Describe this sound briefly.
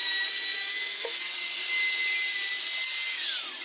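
Hand-held trim router running with a steady high-pitched whine, its pitch dipping briefly as the chamfer bit cuts along the edges of MDF strips.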